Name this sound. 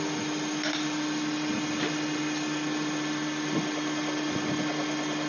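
lathe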